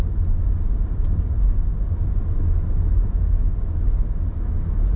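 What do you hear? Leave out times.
Car cabin noise while driving: a steady low rumble of tyres on the road and the engine.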